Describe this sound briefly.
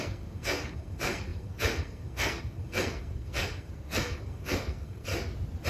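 Breath of fire (Kapalbhati).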